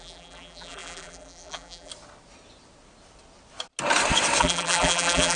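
Caterpillar pony (starting) motor being cranked over with its spark plugs out for a spark test, starting suddenly about three and a half seconds in with a steady rhythm of about three beats a second; it does not fire.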